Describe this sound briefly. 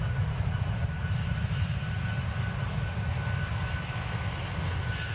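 Jet airliner taking off.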